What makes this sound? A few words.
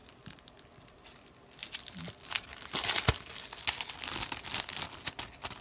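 plastic packaging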